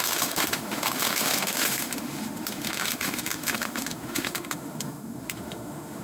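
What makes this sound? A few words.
crinkling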